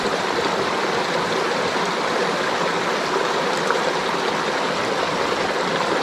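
Small mountain creek cascading down a rocky boulder slope: a steady sound of running water.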